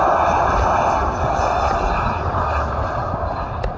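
Jet engine noise of an easyJet Airbus A320-family airliner on arrival: a loud, broad rush that fades gradually as the aircraft moves away.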